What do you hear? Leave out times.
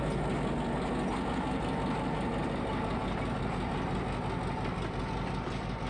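Diesel switcher locomotive's engine running steadily as it passes close by, with the wheels of the passenger coaches rolling on the rails.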